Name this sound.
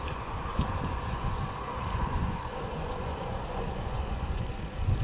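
bicycle riding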